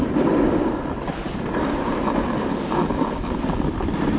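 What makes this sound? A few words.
skis on snow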